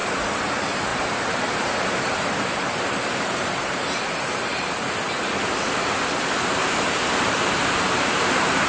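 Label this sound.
background noise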